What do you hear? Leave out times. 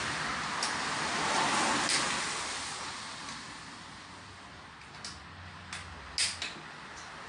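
Occasional sharp metallic clinks of hand tools working on the cylinder head of a Renault 1.5 dCi engine. Behind them a rushing noise swells and fades.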